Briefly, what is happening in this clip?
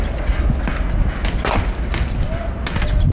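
Freight wagons' wheels clacking over rail joints as the train rolls away.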